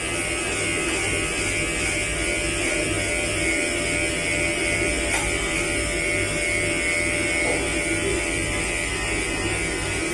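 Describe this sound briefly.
Electric hair clippers running steadily as they cut hair at the back of the head and neck.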